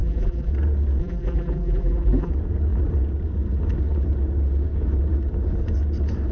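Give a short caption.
Wind buffeting the microphone, with tyre and road rumble, from a bicycle coasting downhill at speed: a loud, steady low rumble throughout.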